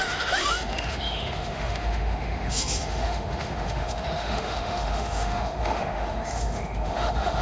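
Small electric motor and gearbox of a 1/18-scale RC crawler whining as it crawls while towing a small trailer, the pitch wavering up and down with the throttle.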